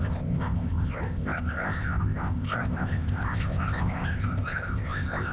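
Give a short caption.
Dogs barking repeatedly over a steady background of people talking.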